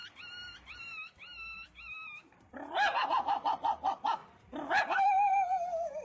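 A small dog whimpering in a string of short, high whines, about six in a row. About two and a half seconds in, louder, lower wavering calls take over, with one long call near the end.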